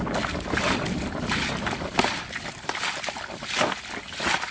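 Splashing and sloshing of a person wading in shallow muddy pond water, with a run of irregular sharp splashes as the water is kicked and scooped.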